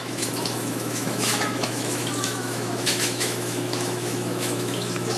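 Water running and splashing through a drip hydroponics system over the steady low hum of its water pump; the hum cuts off just before the end.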